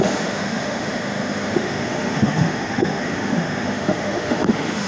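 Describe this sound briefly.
Sailboat's motor running steadily under way, with water and wind noise on the microphone and scattered knocks.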